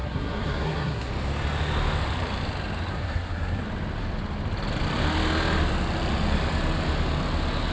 Sec., Jiaoxi Rd., Jiaoxi Township - At the roadside
At the roadside, in front of the Convenience Store, Very hot weather, Traffic Sound